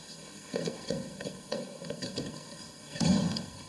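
Plastic front unit of a PT712 wall thermostat being pressed onto its mounting frame: a few light clicks and knocks, then one sharp snap a little after three seconds in as it clicks into place.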